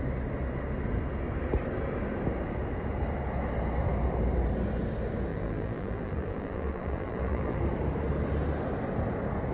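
Wood chip freight train running, a steady low rumble with a faint low engine drone, and one sharp knock about one and a half seconds in.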